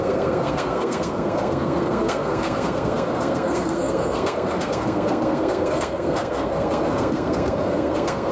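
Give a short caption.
Px29-1704 narrow-gauge steam locomotive blowing its steam whistle.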